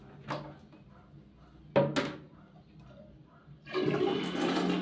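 A few sharp knocks, then about four seconds in a flush toilet flushes with a sudden, loud rush of water: a test flush after repairing the flush mechanism.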